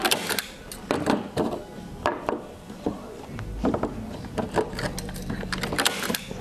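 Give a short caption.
Hand staple gun firing staples through linen canvas into a wooden stretcher frame: an irregular series of sharp clacks, some in quick pairs, as the canvas edge is fastened staple by staple.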